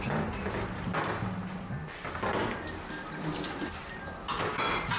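A handful of separate knocks and clinks, with a cluster near the end, over a low steady hum that fades out about two seconds in.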